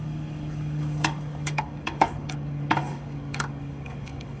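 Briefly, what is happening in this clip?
Sharp metallic clicks and taps, about half a dozen, of a screwdriver and wiring handled against the sheet-metal control box of a rooftop package air-conditioning unit.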